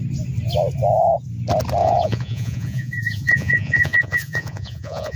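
Spotted dove cooing, two low coos about a second apart, with the scrape and flutter of a dove's wings beating on the ground. About halfway through, a run of quick high chirps, about four a second, comes from another bird.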